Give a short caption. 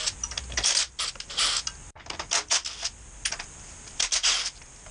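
Irregular short bursts of a cordless power tool and sharp metallic clicks and clinks as bolts are run out of an Isuzu 4BD2T diesel engine during teardown, about a dozen separate bursts with brief pauses between them.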